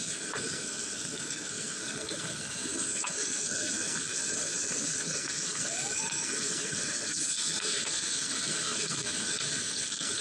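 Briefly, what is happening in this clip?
Pork belly chunks sizzling in hot oil in a wok with onion and garlic.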